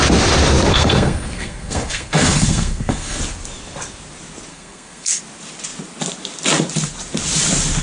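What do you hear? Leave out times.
Close handling noise of an action camera being moved and set down on a cooler lid: knocks, rubbing and low rumbles on the microphone.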